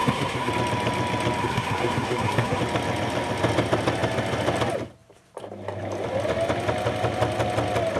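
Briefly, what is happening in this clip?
Brother SM2700 electric sewing machine stitching through uniform fabric at a steady speed.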